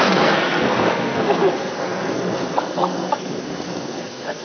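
Thunder from a close lightning strike rumbling and slowly dying away, over steady heavy rain.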